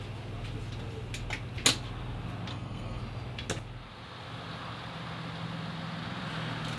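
A steady low hum with a few light clicks and a sharper click about one and a half seconds in, fitting an RV's interior door being pulled shut and latching. About halfway through, the hum gives way to a different steady low drone with a faint hiss.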